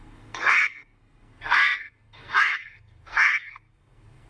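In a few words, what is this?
duck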